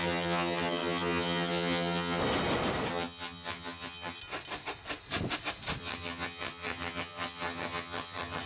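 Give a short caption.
Steam tank locomotive working a train of wooden carriages, its exhaust chuffing steadily as it approaches.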